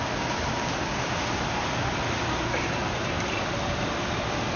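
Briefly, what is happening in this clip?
Steady wash of noise from many motorboat engines and choppy river water, heard from aboard a moving boat.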